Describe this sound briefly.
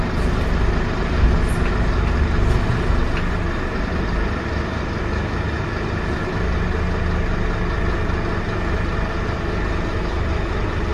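A Scania K230UB bus's five-cylinder diesel engine running, heard from inside the passenger saloon as a steady low drone.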